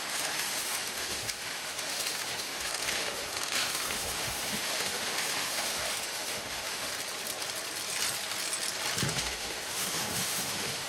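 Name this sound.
vacuum cleaner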